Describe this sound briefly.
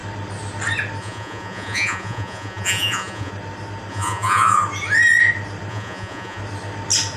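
African grey parrot calling: a string of short squawks and whistles.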